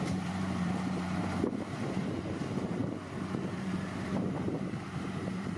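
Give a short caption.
Kubota DC70 Plus combine harvester working through rice.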